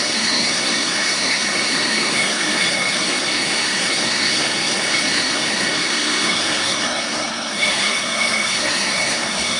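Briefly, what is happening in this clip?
Laguna bandsaw running and cutting through a wooden workpiece along a curve, a steady machine noise with a higher cutting tone that comes and goes as the wood is fed.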